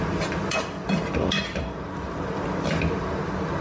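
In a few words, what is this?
spatula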